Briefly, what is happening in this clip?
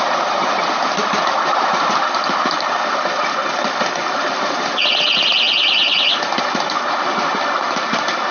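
A miniature railway train running along the track, its wheels clicking over the rails.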